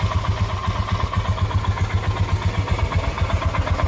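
Royal Enfield Himalayan's 411 cc air-cooled single-cylinder engine idling, with a steady, even beat of low exhaust thumps.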